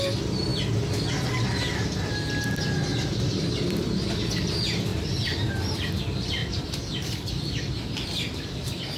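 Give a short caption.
Chickens clucking and small birds chirping.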